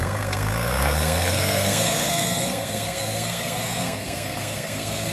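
Modified off-road jeep's engine revved hard under load as it climbs out of a steep sandy gully. The revs rise sharply in the first second and stay high for a couple of seconds, then ease off, with loose sand and dirt spraying from the tyres.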